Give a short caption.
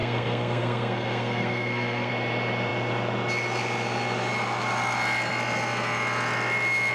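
Table saw starting up and running with a steady hum and high whine.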